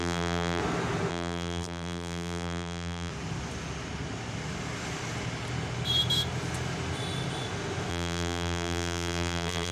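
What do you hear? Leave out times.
Truck's diesel engine running steadily with road and wind noise inside the cab while driving on the highway.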